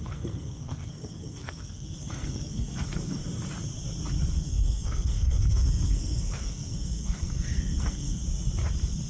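Insects chirring steadily and high-pitched, with soft, scattered steps of someone walking across artificial grass. A low rumble swells up around the middle.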